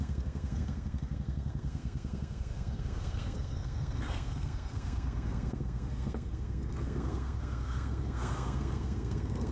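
Royal Enfield Interceptor 650's parallel-twin engine, fitted with an aftermarket Powerage exhaust, running with a steady low engine note. A few sharp clicks come through around the middle.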